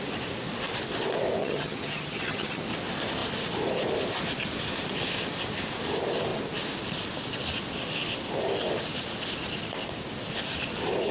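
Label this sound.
crochet hook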